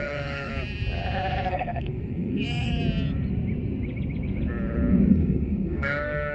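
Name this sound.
sheep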